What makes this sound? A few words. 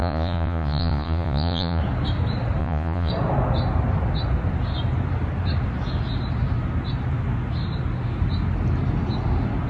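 bird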